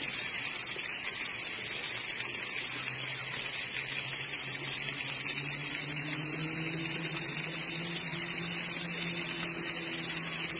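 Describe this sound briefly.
Water jets of a floor splash fountain spraying up through metal grates and splashing down onto the wet stone, a steady hiss.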